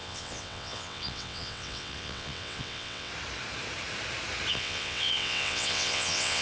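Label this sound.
model train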